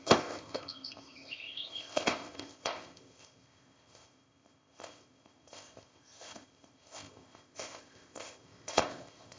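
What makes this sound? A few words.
birds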